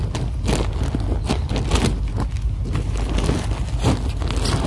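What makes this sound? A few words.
soil handling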